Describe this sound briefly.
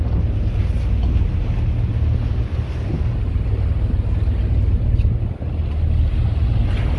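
Wind buffeting the microphone over the steady running of a sportfishing boat's engine at sea, with waves washing against the hull.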